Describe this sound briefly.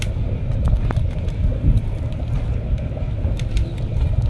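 Scattered light clicks and scrapes of wire being bent and wrapped by hand around a bonsai trunk and branch, over a steady low rumble.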